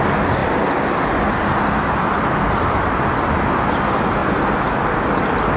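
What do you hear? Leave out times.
Steady background rumble of distant road traffic, with frequent short, high chirps of small birds throughout.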